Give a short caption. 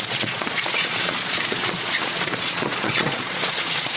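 Raw chicken thighs sizzling in a frying pan over a wood campfire.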